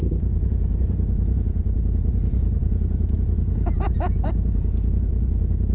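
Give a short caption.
Polaris RZR side-by-side's engine running steadily at low revs, heard from inside the open cab as it crawls over rocks.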